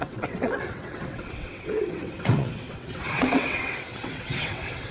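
Milking-parlour equipment: scattered knocks and clicks of metal, then from about three seconds in a sudden steady hiss of air from the vacuum milking units.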